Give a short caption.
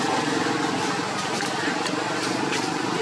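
Indistinct voices of people talking at a distance over a steady outdoor background.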